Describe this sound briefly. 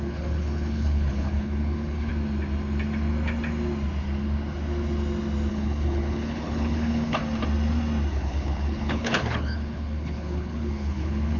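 Doosan DX140W wheeled excavator's diesel engine running under hydraulic load, its pitch rising and falling as the boom and bucket dig, with a few sharp knocks scattered through.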